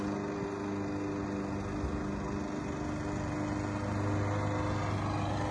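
An engine running steadily at idle: a constant low hum with a few steady tones, the low end growing a little stronger about four seconds in.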